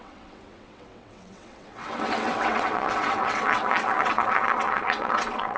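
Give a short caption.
Liquid bubbling and churning in a glass bowl around a diecast car body.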